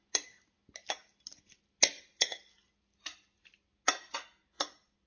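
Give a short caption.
Metal utensil clinking and scraping against a glass mixing bowl as a thick creamy mixture is scraped out: about a dozen separate clinks, each with a short ring, irregularly spaced.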